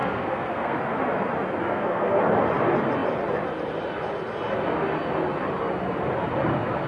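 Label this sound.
jet engine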